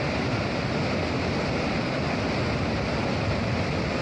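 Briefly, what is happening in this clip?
Reservoir water rushing with great force under an open sluice gate into a canal: a steady, unbroken rushing of turbulent whitewater.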